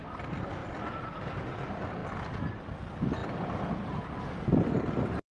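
Heavy construction machinery (loaders and a backhoe) running with a steady diesel rumble, with two louder surges from the engines or equipment in the last couple of seconds. The sound cuts off suddenly just before the end.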